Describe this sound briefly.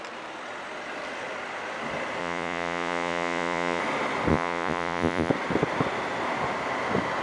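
Road and wind noise of a moving car heard from inside.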